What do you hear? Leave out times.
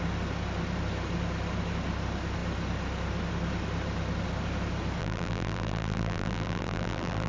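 Mack garbage truck's diesel engine idling steadily at the curb while its McNeilus rear loader is worked, with a few sharp clacks and short air hisses along the way.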